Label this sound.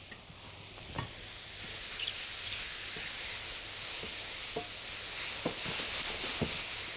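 frying pan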